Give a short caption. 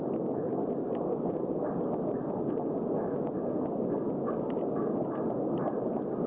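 Steady, dense low noise filling a large hall, like a continuous rumble, with faint light ticks scattered over it.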